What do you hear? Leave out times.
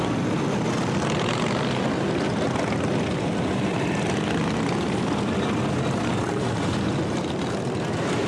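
A large pack of motorcycles riding by, many engines running together in a continuous loud drone, with single engines rising and falling in pitch as they pass.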